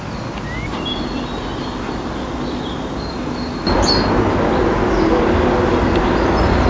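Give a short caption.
Outdoor woodland ambience with scattered short bird chirps.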